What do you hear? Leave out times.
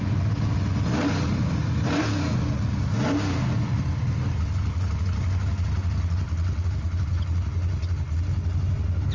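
Oldsmobile Cutlass drag car's engine idling with a low rumble, blipped with about seven short revs.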